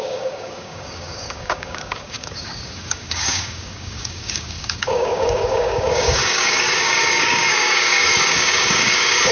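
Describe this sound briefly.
Radio-controlled scale model machinery running.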